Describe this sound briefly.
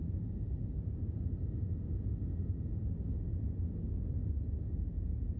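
Airbus A321 jet engines heard from inside the cabin during the takeoff run.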